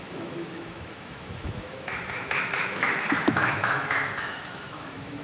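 Audience applause starting about two seconds in and lasting about three seconds, with two low thumps, the louder one in the middle of the clapping.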